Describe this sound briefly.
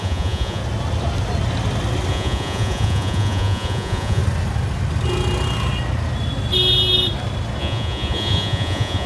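Busy urban road traffic heard from a moving two-wheeler: a steady low rumble of engines and road noise.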